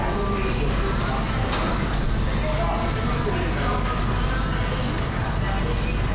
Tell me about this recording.
a supermarket specialised on seafood - a salesman offering several kinds of fresh fish and seaweed, international city scapes and social ambiences